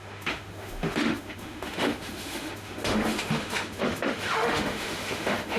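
Large cardboard boxes being shifted and set down on a table: a series of hollow knocks and bumps with some scraping of cardboard in between.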